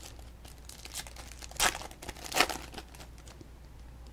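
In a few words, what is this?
card pack wrapper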